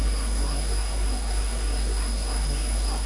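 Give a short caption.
Steady low electrical mains hum from the recording setup, with a faint high-pitched whine above it.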